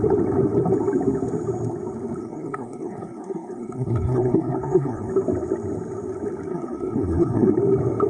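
Muffled underwater bubbling and gurgling from scuba divers' exhaled regulator bubbles, a steady wash that swells and ebbs in loudness.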